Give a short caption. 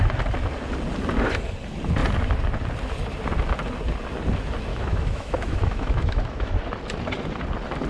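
Mountain bike riding down a dirt forest trail: tyres rolling over dirt, roots and stones, with scattered knocks and rattles from the bike, under heavy wind rumble on the action camera's microphone.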